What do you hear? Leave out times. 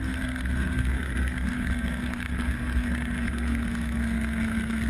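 Yamaha Apex snowmobile's four-stroke four-cylinder engine running at trail speed over a steady rushing hiss.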